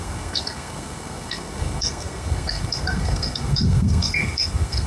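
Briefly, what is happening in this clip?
A cat licking and chewing scraps of food off a white plate: faint, irregular wet clicks and smacks.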